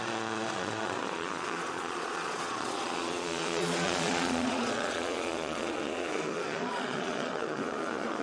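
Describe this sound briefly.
Speedway motorcycles' 500 cc single-cylinder methanol engines racing round the track, their pitch rising and falling as the riders open and shut the throttle through the bends.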